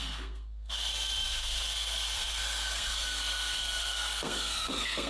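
Bosch IXO 7 cordless screwdriver driving a screw into a wall plug: a short burst of the motor, then a steady whine for about four seconds whose pitch drops near the end as the screw seats, before it stops.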